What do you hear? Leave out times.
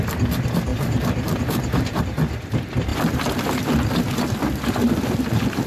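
Jaw crusher running, its corrugated jaw plates crushing stone with a steady low drone and rapid, regular knocking.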